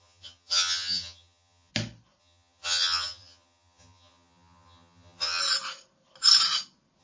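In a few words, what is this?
spoon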